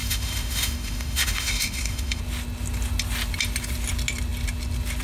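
Light metallic clicks and clinks of a rear drum brake shoe, its spring and adjuster being handled as the spring is angled into place, with one sharper click a little past halfway.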